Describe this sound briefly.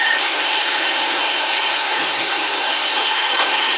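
Small electric blower running steadily, a high whine over the rush of air, blowing built-up dust out of the heatsinks of a Goldshell ASIC miner hashboard.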